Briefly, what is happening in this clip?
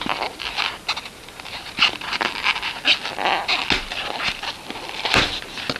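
A knife blade slicing through packing tape and scraping along a polystyrene foam box, with squeaky rubbing of the foam.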